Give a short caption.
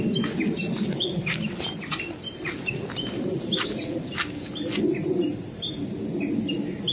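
Japanese bush warblers and other small songbirds singing and calling: many short chirps throughout.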